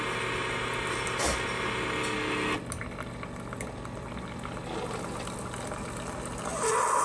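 Keurig K-Compact single-serve coffee maker brewing: its pump running and coffee streaming into a ceramic mug. The sound drops abruptly about two and a half seconds in, then gets much louder near the end as the brew finishes.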